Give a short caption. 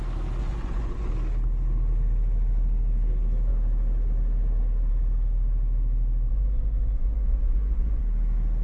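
Diesel engine of an old Kirloskar 30 kVA silent-canopy generator set running steadily with a strong low hum.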